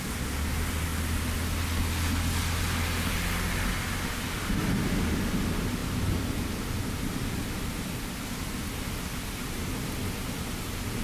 Eastside, Milwaukee, WI, USA - thunderstorm
Rainy, windy, rolling thunder, much traffic on wet pavement.